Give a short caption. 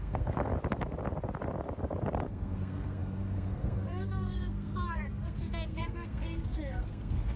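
Mazda RX-7 rotary engine heard from inside the cabin while driving.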